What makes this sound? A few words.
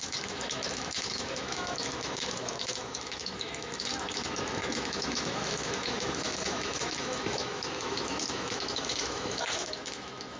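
frying oil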